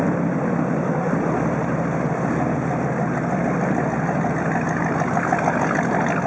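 Inboard engines of wooden runabouts running steadily on the water with a constant low hum. A passing Gar Wood runabout adds its own engine sound past the middle.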